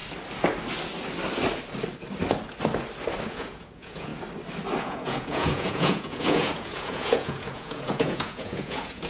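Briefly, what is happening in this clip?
Cardboard shipping box rustling and scraping as its flaps are handled and the box is tipped, with scattered knocks. Plastic wrapping crinkles as a wrapped item is pulled out.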